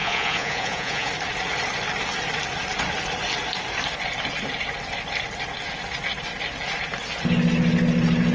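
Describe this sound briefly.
Cooking sounds.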